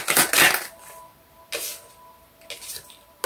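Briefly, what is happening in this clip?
Tarot cards being shuffled in the hands.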